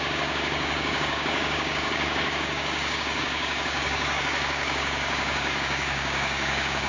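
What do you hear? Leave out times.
Large band sawmill running, a loud steady machine drone from its drive.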